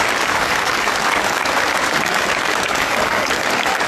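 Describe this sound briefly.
Crowd applauding.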